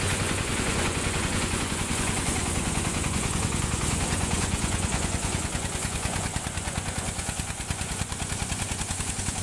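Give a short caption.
Diesel engine of a paddy threshing machine running steadily under load, with a loud, rapid exhaust rattle, while rice stalks are fed through its threshing drum.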